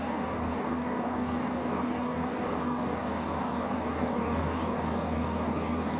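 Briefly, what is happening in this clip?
Diesel train engine running steadily with a constant low hum, growing slowly louder as it approaches.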